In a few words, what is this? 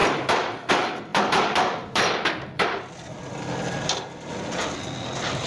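metal impacts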